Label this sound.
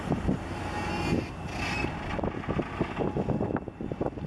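engine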